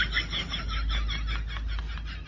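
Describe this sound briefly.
People laughing during play.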